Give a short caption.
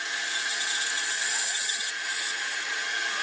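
Cordless jigsaw cutting a pine board.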